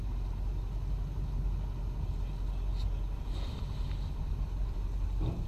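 A steady low rumble aboard a small boat, with a faint splash about three and a half seconds in as a thrown cast net lands on the water.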